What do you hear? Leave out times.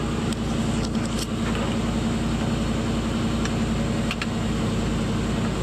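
Engine of a 1934 Mercedes-Benz 500K replica idling steadily while warming up from a cold start, heard from inside the cabin.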